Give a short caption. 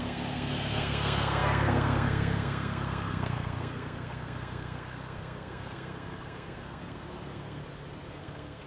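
A motor vehicle passes.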